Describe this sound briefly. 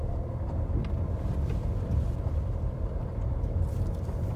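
Jeep Renegade driving slowly over a rough dirt track, heard from inside the cabin: a steady low rumble of engine and tyres with a constant hum, and occasional light knocks and rattles over the bumps.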